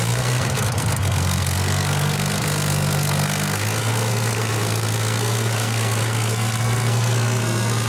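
A machine running steadily: a low hum under a broad hiss, the hum's pitch shifting slightly about three and a half seconds in.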